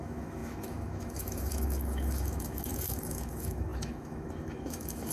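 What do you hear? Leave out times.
Close-up mouth sounds of someone eating fried galunggong (round scad) and steamed sweet potato leaves: chewing and crunching, with many small wet clicks.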